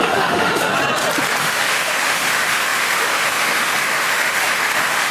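Audience applause: dense, steady clapping from a large crowd that swells up at the start and holds on evenly.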